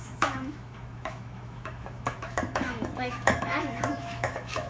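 A spatula scraping and knocking against a stainless steel mixing bowl as butter and eggs are stirred, giving irregular clicks and taps.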